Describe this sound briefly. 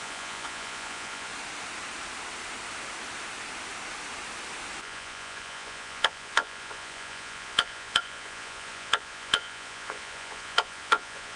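Wooden mallet striking a steel chisel, cutting a mortise into a timber beam: sharp irregular knocks, singly and in quick runs of two or three.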